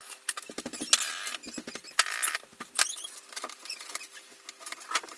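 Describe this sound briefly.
Staple gun snapping staples through canvas into a wooden stretcher frame, one shot at a time at irregular intervals, with canvas handling and footsteps between shots.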